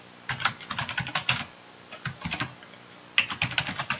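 Typing on a computer keyboard: quick runs of keystrokes, a first flurry about half a second in, a few keys near the middle, and another flurry in the last second.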